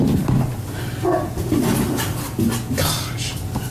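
Trading-card pack wrapper being handled and torn open by hand: two sharp crackles near the start, then quieter scattered rustling.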